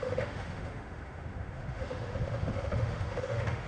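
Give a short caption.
A motor vehicle's engine running, with a steady mid-pitched tone that fades in and out several times.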